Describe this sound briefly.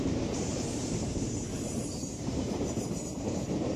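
Double-stack intermodal freight train rolling past: steady loud noise of steel wheels on rail, with clacking over the rail joints and high-pitched wheel squeal that comes and goes.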